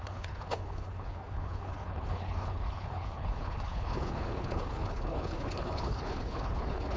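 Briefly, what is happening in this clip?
Steady low rumble with rushing wind noise on the microphone, as of moving along.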